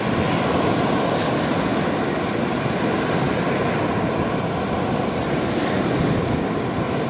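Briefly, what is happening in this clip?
Black Sea surf breaking and washing up a sandy beach, a steady rush of small waves.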